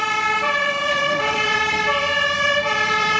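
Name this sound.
siren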